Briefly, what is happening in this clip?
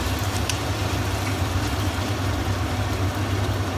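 Steady low hum with a fan-like rush from a running kitchen appliance while the chicken filling cooks on the stove, with a few sharp clicks of a wooden spoon against the pot.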